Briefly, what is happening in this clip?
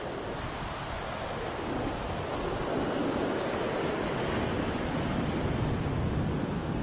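Ocean surf washing and foaming over a rock ledge, with wind buffeting the microphone.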